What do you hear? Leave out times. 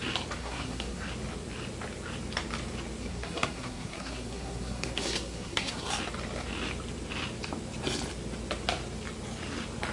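A person chewing mouthfuls of honey graham crunch cereal in milk: a steady run of small, crisp crunches and bites, over a constant low hum.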